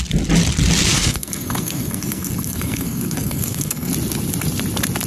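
Two eggs frying in oil in a pan on a camping gas stove: a dense sizzle of irregular small pops and crackles. It starts about a second in, after a steadier rushing noise.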